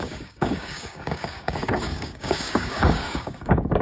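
Large glossy paper poster being unfolded and handled, the sheet rustling and crinkling with many short crackles, the sharpest a little past halfway.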